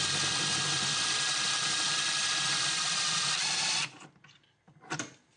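DeWalt power drill spinning a Hoover meplat trimmer to trim a bullet's tip, running steadily with a steady whine, then stopping abruptly about four seconds in. A short click follows about a second later.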